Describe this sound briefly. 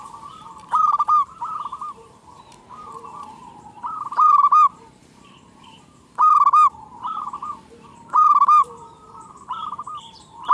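Zebra dove (perkutut) singing vigorously.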